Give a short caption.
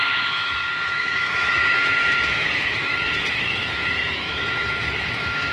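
HO-scale Walthers SD70ACe model locomotive's DCC sound decoder playing a diesel locomotive engine through its small onboard speaker.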